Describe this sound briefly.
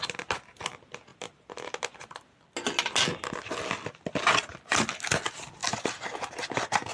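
Small cardboard box being opened by hand.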